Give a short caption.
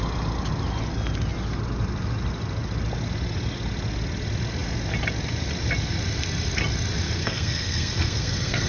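Outdoor street ambience.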